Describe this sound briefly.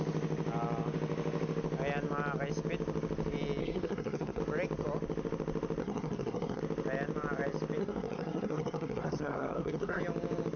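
Yamaha R3's parallel-twin engine idling steadily through an SC Project exhaust canister, at an even pitch with no revs.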